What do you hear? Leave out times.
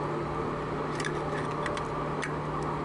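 Scattered sharp clicks and light metal taps from a ratchet wrench and hand tools being worked on the engine while cooling hoses are fastened, over a steady low hum.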